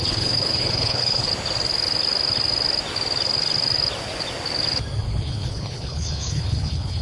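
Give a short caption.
Countryside ambience.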